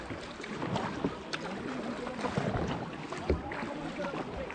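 Kayak paddling on a river: paddle strokes splashing and water sloshing against the hull, with short knocks scattered through and wind buffeting the microphone.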